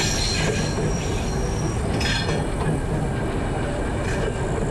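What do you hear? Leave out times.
TEM2 diesel shunting locomotive running steadily as it hauls a train of open freight wagons, with wheels and wagons rumbling over the rails.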